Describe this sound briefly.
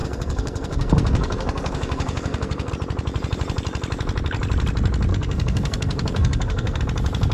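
Fishing reel being wound in while playing a hooked carp, giving a fast, even rattle of clicks, with wind rumbling on the microphone.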